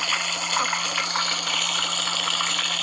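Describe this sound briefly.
Heavy rain falling steadily, with a low steady hum underneath.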